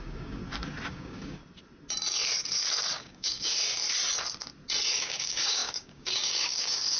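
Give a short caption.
Hot smooth pebbles clattering and scraping in a metal wok as a metal spoon moves them over a pancake baking underneath. The rattling comes in several short bursts.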